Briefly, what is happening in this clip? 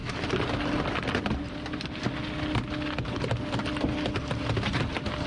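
Garbage truck's hydraulic packer cycling through the hopper and compacting bulky plastic items, with dense irregular cracking and snapping of plastic over the steady drone of the truck's engine and hydraulic pump.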